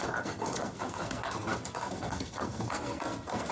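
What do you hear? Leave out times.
Many wooden pestles pounding wheatgrass in stone mortars at once.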